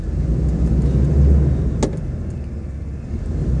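Jeep's engine running at low speed in reverse, heard from inside the cabin: a low, steady rumble that swells about one and a half seconds in. A single sharp click sounds about two seconds in.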